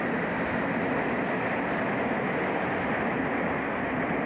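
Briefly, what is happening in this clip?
Tobu 50000 series electric train accelerating out of a subway platform.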